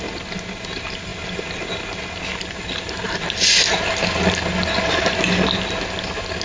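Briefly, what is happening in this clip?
Close-up mouth sounds of a person eating saucy instant noodles: wet chewing, with three short slurps of noodles.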